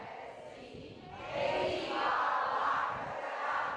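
A room full of people laughing together, rising about one and a half seconds in and carrying on to the end.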